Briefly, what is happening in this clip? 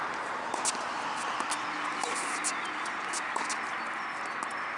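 Tennis racquets striking the ball in a baseline rally.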